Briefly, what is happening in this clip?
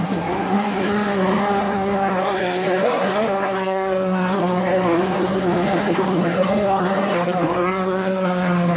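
Several four-cylinder Pony Stock race car engines running together at moderate revs, their pitches rising and falling and overlapping as the cars circle the track at reduced speed.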